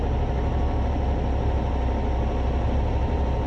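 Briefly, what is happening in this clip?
Straight-piped Kenworth C500's Cummins diesel idling steadily.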